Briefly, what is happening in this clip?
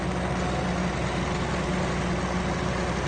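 Cat D6 bulldozer's six-cylinder diesel engine idling steadily, with no change in speed.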